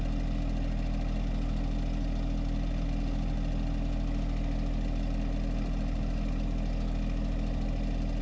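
John Deere compact tractor's engine idling steadily close by, an even unchanging drone.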